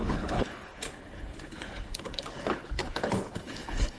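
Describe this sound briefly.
Mountain bike riding over forest singletrack.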